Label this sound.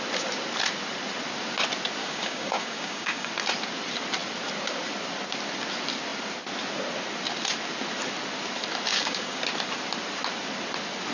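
phone housing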